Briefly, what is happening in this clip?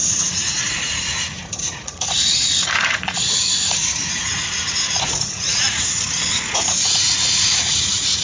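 Electric drive motors and plastic gearing of a Siku Control radio-controlled model tractor with front loader, whirring in repeated start-stop runs as it drives and raises and lowers its loader bucket, with occasional clicks.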